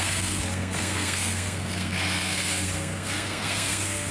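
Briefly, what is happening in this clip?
Dry hay rustling in swells as it is pulled out of a woven sack and scattered on the ground, over a steady low hum.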